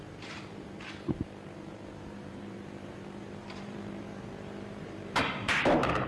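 Pool cue striking the cue ball about five and a half seconds in, followed at once by a quick run of loud clacks as the balls collide.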